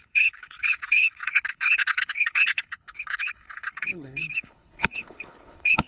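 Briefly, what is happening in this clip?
A dense, continuous chorus of duck calls, many quick repeated calls overlapping.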